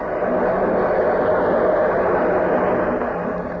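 Audience applauding steadily, easing slightly near the end.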